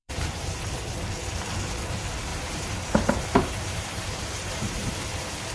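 Garlic, onion, ginger and cherry tomatoes sautéing in oil in a steel wok: a steady sizzle, with three quick light knocks a little past halfway.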